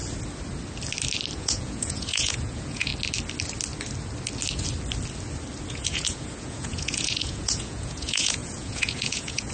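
Butter slime being squeezed and kneaded by hand, giving irregular sharp little clicks and pops that start about a second in.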